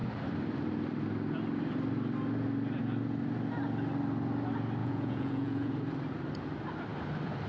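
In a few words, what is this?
traffic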